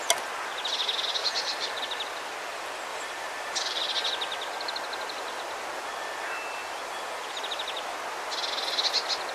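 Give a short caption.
Small songbirds calling.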